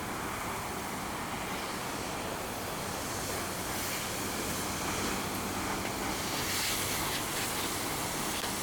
A Car Wash, Sacramento, CA, USA - Washing Cars During a Four Year Drought
Recorded on sidewalk outside of carwash. Used a handheld Sony ICD-UX533. This car was has self-washing stalls and the automatic kind. The primary sound heard is the dryer jets in the automatic automatic washing.
12 August 2015, ~14:00